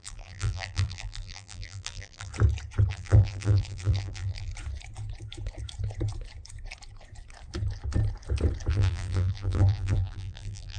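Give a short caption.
Dog lapping and slurping wet food from a stainless steel bowl, close to the microphone: a quick, uneven run of wet mouth clicks and smacks.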